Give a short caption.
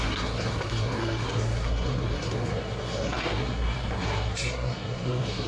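Metal slotted spoon and ladle clinking and scraping against a large aluminium cooking pot, with broth sloshing and dripping as meat pieces are lifted out. Scattered sharp clinks, over a steady low rumble.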